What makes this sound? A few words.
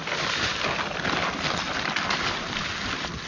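tent fabric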